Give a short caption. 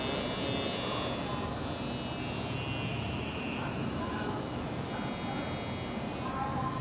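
Permanent makeup machine pen buzzing steadily while its needle draws hairstroke eyebrow lines on practice skin, a constant motor hum with a high whine whose pitch shifts slightly a few times.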